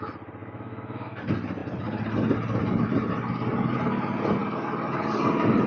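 Royal Enfield Classic 350 single-cylinder engine running as the motorcycle climbs a hill road. It gets louder about one and a half seconds in as it works harder.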